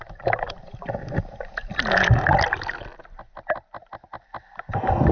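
Underwater sound of gloved hands digging through riverbed stones and gravel: quick runs of sharp clicks and knocks as stones shift, with louder sloshing water noise twice, all heard through a camera held underwater.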